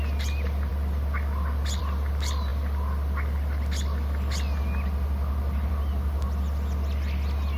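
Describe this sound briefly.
Birds calling: scattered short, sharp calls and chirps, a few with quick gliding pitch, over a loud steady low hum.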